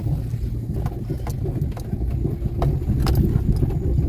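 A car driving slowly over a rough, stony dirt road: a steady low rumble of engine and tyres, broken by scattered sharp clicks and knocks.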